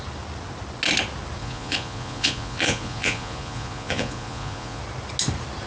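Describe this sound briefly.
About a dozen sharp, irregular clicks and taps of a precision screwdriver and tiny screws against the plastic cord-clamp housing of a Ring wired spotlight camera as the screws are worked out.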